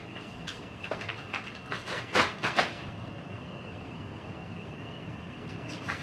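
Short rustling and patting noises from wet plaster bandage being pressed and smoothed onto legs, bunched in the first three seconds, over a steady high trill of insects.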